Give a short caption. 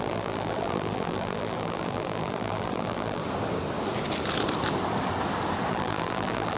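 Water pouring from an outlet into a concrete pool, a loud, steady rushing.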